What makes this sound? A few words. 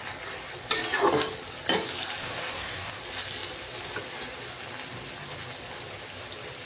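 frying onions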